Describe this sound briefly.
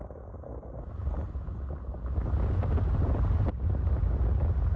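Wind buffeting the microphone.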